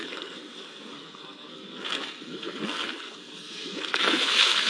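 Scuba divers' exhaust bubbles breaking the water surface, gurgling over lapping water, in two surges: one about two seconds in and a louder one about four seconds in.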